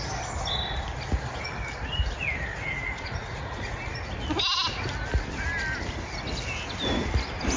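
A Zwartbles lamb bleats once, a short high bleat about halfway through, with birds singing faintly.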